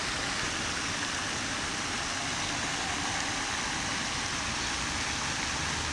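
A steady, even hiss with no distinct sounds standing out of it.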